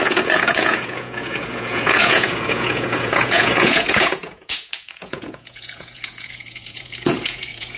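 Refrigerator door ice dispenser running, its motor humming under the clatter of ice dropping into a ceramic mug. It stops for about a second around halfway, then runs again, with one sharp clack near the end.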